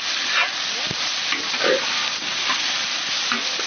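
Chopped beef and fried onions sizzling in a large wok while being stirred with a metal spatula, the spatula scraping the pan in irregular strokes. There is a single knock about a second in.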